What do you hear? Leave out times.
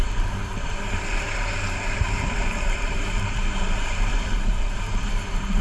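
Motorboat engine running steadily under way, with water rushing and churning past the hull.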